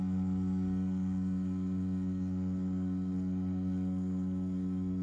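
BRONC V10 rotary tattoo machine running at 7.5 volts on its soft-hit setting, driving a 14 round shader needle into practice skin: a steady, even low hum.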